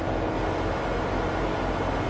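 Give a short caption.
Gear deburring machine and robot arm at work: a steady machine hum with a few sharp clicks.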